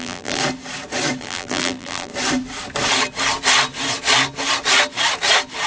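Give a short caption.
Large coarse-toothed folding saw crosscutting a log by hand in steady, rapid back-and-forth strokes.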